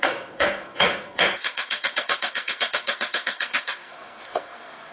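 Small hammer striking a Wilton Bullet vise's cast-iron body. There are four separate blows about a third of a second apart, then a quick run of about twenty lighter taps, roughly nine a second, each with a short metallic ring.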